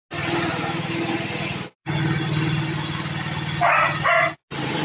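Motorcycle engine running steadily at low speed with a low, even hum. Near the end come two short loud sounds about half a second apart, and the audio drops out briefly three times.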